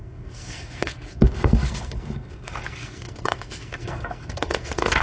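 Pages of a large hardcover picture book rustling and turning as it is handled, with a few sharp knocks about a second in.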